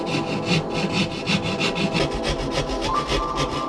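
A hand knife sawing through gypsum plasterboard in quick, even back-and-forth scraping strokes.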